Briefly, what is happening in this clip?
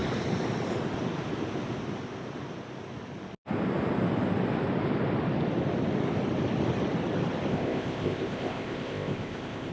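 Mountain river rushing over boulders in a steady whitewater rush.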